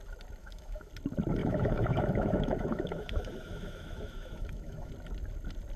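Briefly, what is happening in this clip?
Underwater sound picked up by a camera in its housing: a low, muffled water rumble broken by long bursts of rushing bubbles from a scuba diver exhaling through a regulator.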